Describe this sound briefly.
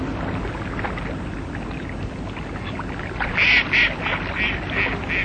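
Ducks quacking.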